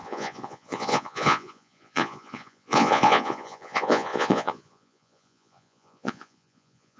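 Rustling and knocking of craft supplies being handled in irregular bursts for about five seconds, then one short click as a glue stick is pushed into a hot glue gun.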